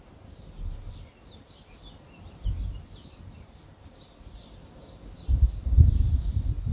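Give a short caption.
Small songbirds chirping and twittering in quick short notes throughout.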